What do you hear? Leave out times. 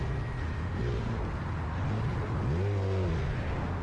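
Motorcycle engine running under the rider.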